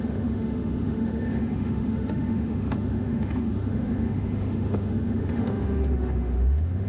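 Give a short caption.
Muskeg tractor engine running.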